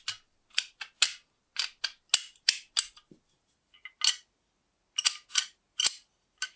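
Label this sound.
door lock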